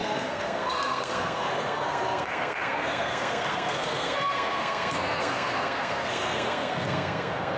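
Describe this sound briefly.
Badminton rackets hitting a shuttlecock in a rally, with sharp knocks scattered through, over a steady hubbub of voices echoing in a large hall. Shoes squeak on the wooden court at times.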